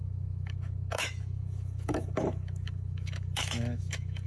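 Thin metal jar lids, just pierced by a dagger, clinking against the steel blade and each other as the blade is pulled out and the stack is handled. There are several sharp clinks, the loudest about a second in and about two and a half seconds in, over a steady low hum.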